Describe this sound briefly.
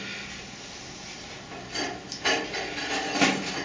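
Square steel tubing clanking and scraping against more tube and a steel mesh-topped table as the pieces are handled and fitted into a frame.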